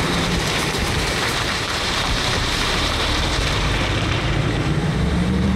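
Diesel engine of a tipper truck with a loader crane pulling away, a low rumble that swells again near the end, over a steady rushing noise of wind and road.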